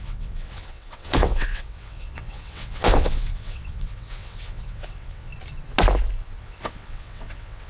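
A hatchet splitting firewood on a log: three sharp chops.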